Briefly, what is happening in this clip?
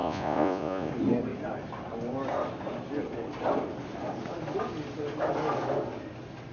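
Bowling alley din: bowling balls rolling and pins clattering on the lanes.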